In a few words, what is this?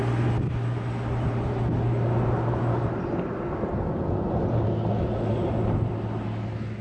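truck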